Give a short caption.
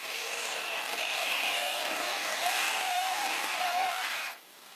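RC scale crawler's motor and drivetrain whining and grinding as it crawls over roots and rocks, the pitch rising and falling with the throttle.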